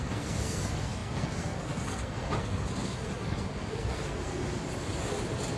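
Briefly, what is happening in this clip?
Freight train cars (tank cars, boxcars and covered hoppers) rolling past close by: a steady rumble and clatter of steel wheels on rail, with a few brief sharp high sounds scattered through.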